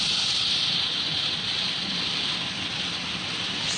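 Driving in heavy rain, heard inside the cab of a UAZ Buchanka van: a steady hiss of rain and wet road over the low rumble of the engine. The hiss brightens slightly shortly before the end.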